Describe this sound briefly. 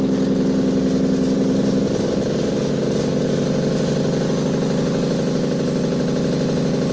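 Cummins N14 diesel truck engine running under way, heard from inside the cab as a steady drone.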